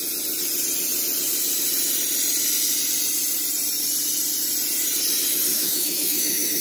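A steady loud hiss of pressure being forced through the car's cooling hoses, with a low hum beneath it. The hoses are being flushed to clear out oil that a cracked oil cooler let into the coolant.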